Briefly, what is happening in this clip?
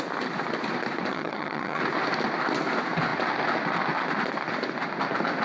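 Many fireworks and firecrackers going off at once across a city: a continuous dense crackling with frequent sharper bangs from aerial shells.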